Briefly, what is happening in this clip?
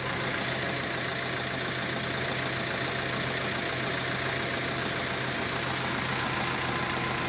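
Nissan Navara NP300's 2.5-litre turbodiesel engine idling steadily with the hood open, with the light knocking clatter of a diesel at idle.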